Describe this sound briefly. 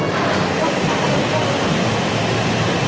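Busy indoor ambience: a steady low hum with faint background voices.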